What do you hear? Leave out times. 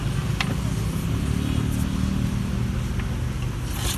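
Steady low rumble of passing street traffic.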